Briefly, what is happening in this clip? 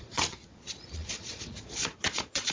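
A tarot deck being shuffled and cards dealt out on a wooden table: a busy run of short card flicks and riffles.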